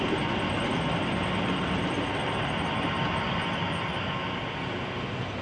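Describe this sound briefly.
Model railway train running along the track.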